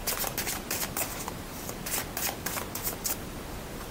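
A tarot deck being shuffled overhand, cards sliding and snapping against each other in a quick, uneven run of soft clicks that thins out and stops a little after three seconds in.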